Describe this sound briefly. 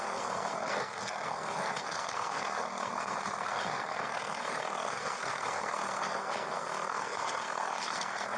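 Police helicopter hovering, its rotor and turbine making a steady drone.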